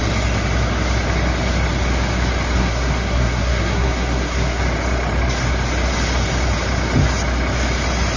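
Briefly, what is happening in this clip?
Towable portable air compressor's engine running steadily, a low even drone, while it supplies air to a paint-spray line.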